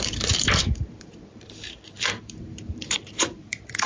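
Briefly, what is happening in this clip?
Plastic slime tub being opened.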